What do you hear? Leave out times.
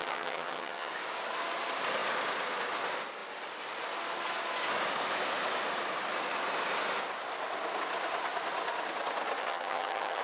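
Heizohack truck-mounted drum wood chipper running under load while a crane feeds it logs, chipping them into wood chips. The noise is loud and steady.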